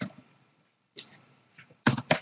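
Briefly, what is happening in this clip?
Computer keyboard typing: a few scattered key presses.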